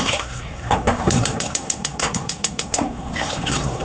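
Beef and radish broth poured from a small stainless-steel pot into a larger one, with a quick run of sharp drips, about eight a second, for a second and a half in the middle.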